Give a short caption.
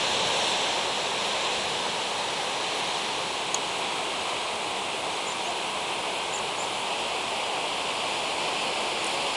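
Sea surf breaking on rocks at the foot of sea cliffs.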